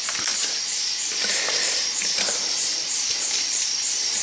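Insects chirring in a steady high-pitched pulsing pattern, about three pulses a second. A sharp click comes about three-quarters of half a second in, and there is faint rustling as dry seed twigs are handled.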